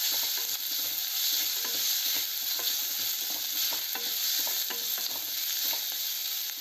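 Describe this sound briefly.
Chopped onions frying and sizzling in oil in a kadai while a wooden spatula stirs and scrapes them against the pan, with many light scraping clicks over a steady sizzle.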